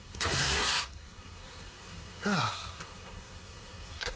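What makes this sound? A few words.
drill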